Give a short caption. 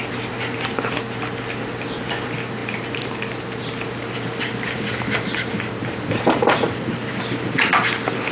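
Yorkshire terriers play-wrestling and running on carpet: faint scuffling and patter of paws.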